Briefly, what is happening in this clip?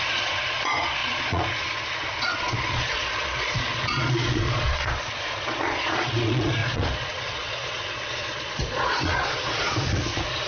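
Raw beef chunks sizzling in hot oil in a steel pot, stirred with a metal spoon that knocks and scrapes against the pot now and then over a steady hiss.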